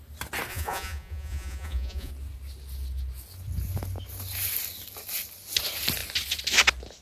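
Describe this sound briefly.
Camera handling while walking through tall grass.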